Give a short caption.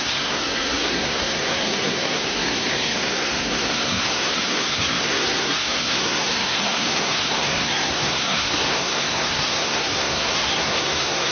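Waterfall rushing and splashing onto rock, a steady, loud rush of falling water.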